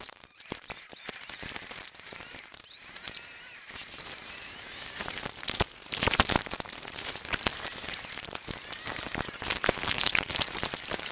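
Sped-up dashcam audio of a car driving: road and engine noise from inside the cabin, turned by the speed-up into a high, hissing rush full of clicks. It gets louder about three and a half seconds in.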